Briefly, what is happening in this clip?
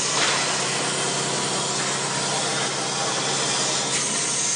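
Steady factory machinery noise.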